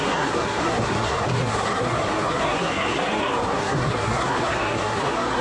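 Express train passenger coach running at speed: a steady rumble and rattle of wheels on rails with a few small knocks, heard from inside the coach at an open barred window.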